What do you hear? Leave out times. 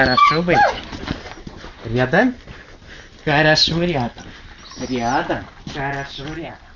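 Dogs making short scattered calls, some high and whining, others lower and bark-like, mixed with brief bits of a man's voice.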